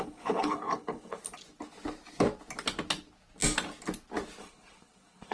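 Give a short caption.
Irregular clicking and tapping of a small hand tool on metal hardware inside an RC boat's plastic hull.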